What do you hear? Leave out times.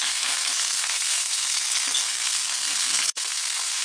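Flat rice noodles and vegetables sizzling in a hot wok while a spatula stirs and tosses them, with light scraping against the pan.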